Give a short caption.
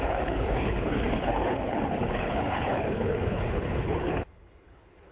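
F-16 fighter jet flying low.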